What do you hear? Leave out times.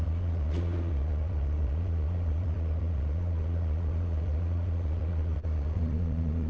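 Peterbilt 389's Cat C15 inline-six diesel running on the road under a deep, steady rumble.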